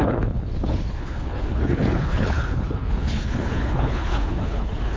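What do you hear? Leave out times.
Wind buffeting the microphone on a small boat at sea, in uneven gusts, over the wash of choppy waves against the hull.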